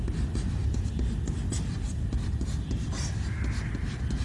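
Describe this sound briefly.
Chalk writing on a blackboard: a string of quick taps and short scratches as letters are written, over a steady low room hum.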